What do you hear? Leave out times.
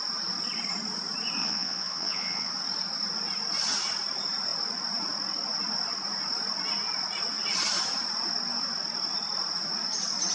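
Steady high-pitched insect drone.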